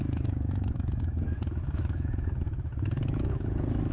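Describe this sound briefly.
Trail motorbike engine running while riding, with heavy wind rumble on the microphone.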